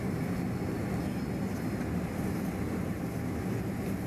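Airliner's jet engines running at taxi power, heard inside the passenger cabin as a steady low rumble with a faint steady tone above it, while the plane taxis and turns before takeoff.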